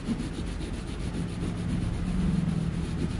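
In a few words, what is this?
pencil on paper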